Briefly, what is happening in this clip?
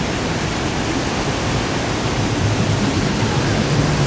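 Steady rush of water from an artificial cascade in a park water garden, heard from right under it and getting slightly louder.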